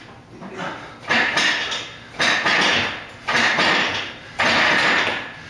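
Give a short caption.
Kipping chest-to-bar pull-ups on a steel power rack.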